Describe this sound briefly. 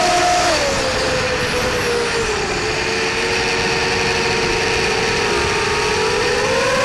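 MB Epic Mini quadcopter's four brushless motors and propellers whining in flight, as picked up by its onboard camera.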